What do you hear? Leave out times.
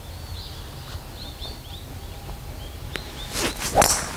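A golf club swung at a ball: a brief swish.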